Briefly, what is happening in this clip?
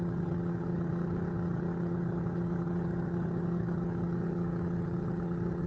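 Ducati GT1000's air-cooled V-twin with a Termignoni exhaust, running at a steady cruising speed and heard from close above the exhaust pipes.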